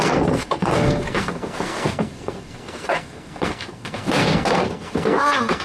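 Plastic interior trim panel of a Hyundai Starex sliding door being pried and pulled off, its retaining clips letting go: a series of knocks and scrapes with a sharp snap about two and a half seconds in.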